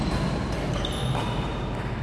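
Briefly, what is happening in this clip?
Badminton rally: several sharp cracks of rackets striking the shuttlecock.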